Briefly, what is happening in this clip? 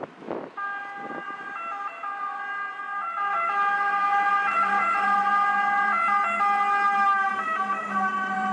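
Sirens of Italian fire engines (Iveco Stralis) sounding as the trucks come down the road.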